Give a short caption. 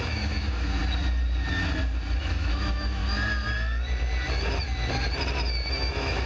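Dune buggy engine running under load, its pitch rising and falling as the throttle opens and closes while driving over sand, over a heavy rumble of wind on the microphone.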